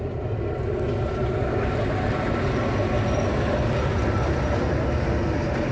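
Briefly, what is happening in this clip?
Slow freight train passing close by.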